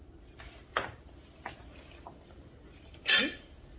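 A metal spoon clinking lightly against a metal colander and plate a few times as food is spooned out, with one short, louder scrape about three seconds in.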